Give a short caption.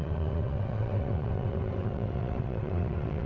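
Tram running along the track, a steady low rumble with a faint hum of the traction motors.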